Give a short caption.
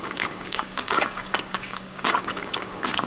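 Three-and-a-half-week-old puppy lapping up milky food from a stainless-steel bowl.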